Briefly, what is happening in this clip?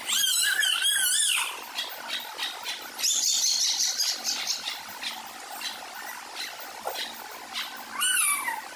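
Domestic chicks peeping loudly.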